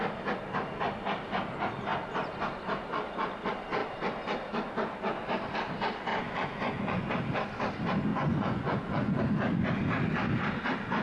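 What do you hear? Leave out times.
Great Western Railway steam locomotive working under steam, its exhaust beating sharply in a fast, even rhythm that grows louder as it approaches.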